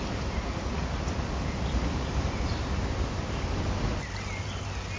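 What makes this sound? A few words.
bird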